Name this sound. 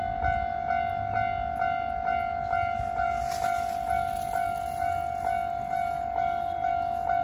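crossing bell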